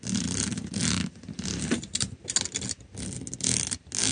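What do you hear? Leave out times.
The backs of fingernails scratching and tapping on a surface in quick, repeated strokes.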